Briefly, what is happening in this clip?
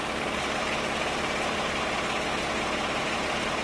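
Fire engine siren wailing in slow rising and falling sweeps over the rumble of a heavy truck engine.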